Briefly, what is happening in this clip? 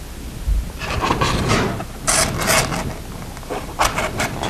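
Polystyrene foam board rubbing and scraping as a foam band is handled and pressed into place against a foam wall.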